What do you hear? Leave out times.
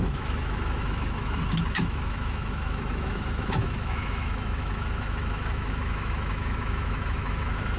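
Diesel engine of a 2006 Hino cargo truck idling steadily.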